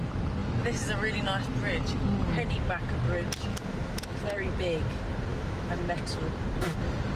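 Steady low road and engine rumble inside a moving car's cabin, with a woman's voice over it. A few light clicks come around the middle.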